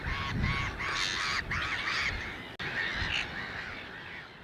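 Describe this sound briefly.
A continuous chorus of many waterbirds calling at once, a dense chatter of overlapping harsh calls with occasional low thumps.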